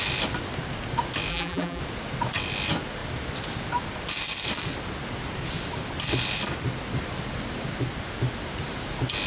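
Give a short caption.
Resistance soldering on copper sheet.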